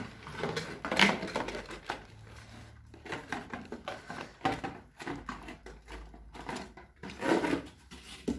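A toy vacuum cleaner's plastic parts and its cardboard box and wrapping being handled: a string of irregular clicks, knocks and rustles.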